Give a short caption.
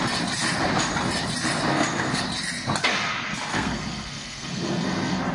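Automatic wire mesh panel welding machine running, its welding heads and mesh feed clattering in a regular beat as it spot-welds the mesh.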